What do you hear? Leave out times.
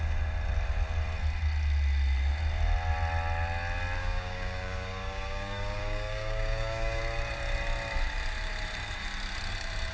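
A stand-up scooter's motor running while riding, its pitch rising and falling several times as the scooter speeds up and slows. Heavy wind rumble on the microphone throughout.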